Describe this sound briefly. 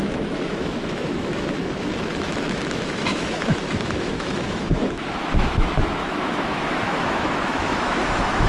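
Steady rush of a rocky mountain stream.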